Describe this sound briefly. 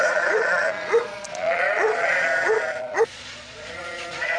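Sheep bleating.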